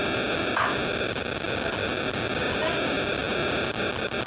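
Steady hiss of static-like noise, with one sharp click about half a second in.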